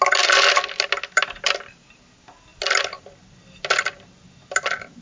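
Whole almonds dropped by hand into an empty clear plastic Vitamix blender jar, clattering against the bottom and sides. A first handful rattles in for most of a second, followed by smaller drops about once a second.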